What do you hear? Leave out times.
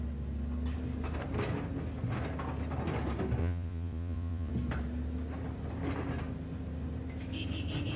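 Komatsu PC210 excavator's diesel engine running steadily, with repeated knocks and scrapes of the steel bucket digging into hard, rocky soil.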